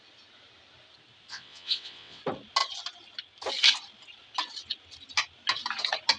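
Raw meat, chopped onions and spices being mixed in a metal pot: irregular clicks, scrapes and wet rustles that begin about one and a half seconds in.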